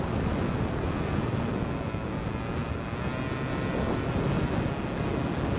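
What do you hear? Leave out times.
Electric motor and propeller of an E-flite Timber X RC plane heard from a camera mounted on the plane in flight: a steady high whine over a dense rush of air.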